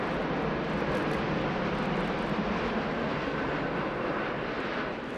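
Jet airliner passing close by: a loud, steady rush of engine noise that begins to fade near the end.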